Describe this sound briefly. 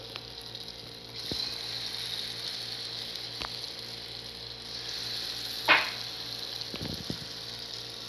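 Balls of yeast dough deep-frying in hot oil, with a steady sizzle and scattered small pops.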